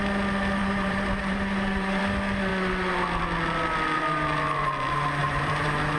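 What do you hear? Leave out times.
Rotax Mini Max 125cc two-stroke kart engine heard onboard at racing speed, its pitch mostly high and steady.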